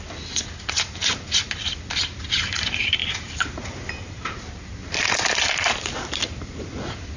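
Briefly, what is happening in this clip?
Metal parts of a Sofirn SP40 flashlight handled and screwed together by hand while its 18650 battery tube is swapped for the short 18350 tube: short clicks and rasps of the threads and parts knocking together.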